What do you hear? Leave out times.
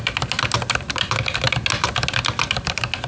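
Fast typing on a ROG Claymore II keyboard with ROG RX Red linear optical switches.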